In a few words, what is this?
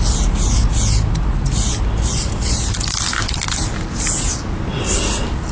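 spray can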